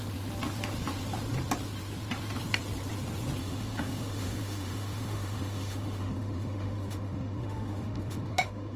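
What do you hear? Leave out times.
A ladle stirring chunks of vegetable and fish through a sizzling tomato base in a pot, with scattered knocks of the ladle against the pot.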